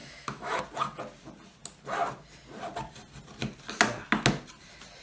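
Cardboard box being handled while adhesive tape is rubbed down into its inside corner with a bone folder: scraping rubs broken by a few sharp knocks, the two loudest about four seconds in.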